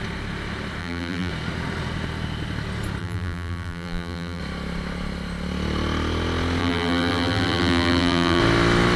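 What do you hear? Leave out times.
Lexmoto ZSX-F motorcycle being ridden: a steady rush of wind and engine fades as the bike slows.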